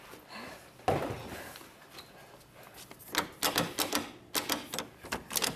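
A loud bang about a second in, then a fast, irregular run of sharp metal clacks as a metal lever door handle is rattled and its latch worked.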